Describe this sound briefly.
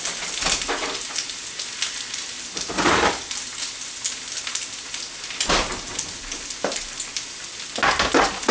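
A fried egg sizzling faintly and steadily in a nonstick pan, with small crackles, as it finishes cooking on the pan's residual heat.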